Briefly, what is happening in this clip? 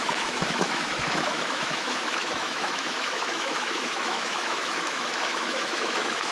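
Small woodland brook running over rocks, a steady rush of water.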